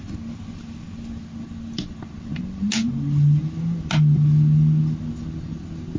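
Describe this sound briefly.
Knife slicing tomatoes on a bamboo cutting board.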